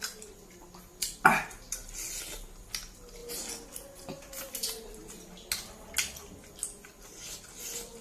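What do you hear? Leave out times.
Close-up eating sounds: fingers mixing and scooping rice and gravy in a steel bowl, with many small wet clicks and a few louder clinks and knocks against the metal bowl, scattered irregularly.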